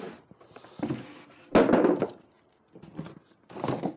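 Stiff corrugated cardboard being pulled apart and lifted away, scraping and crackling in short bursts, the loudest about two seconds in and another near the end.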